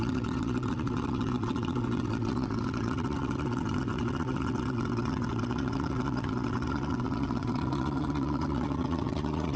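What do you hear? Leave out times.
1999 Mercury SportJet 175XR2 V6 two-stroke engine running steadily on a test stand with its ignition timing freshly set.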